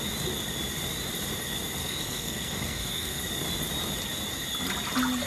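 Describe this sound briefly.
Water trickling steadily, with faint scattered crackles and a steady high-pitched tone over it, where flames burn on the water's surface.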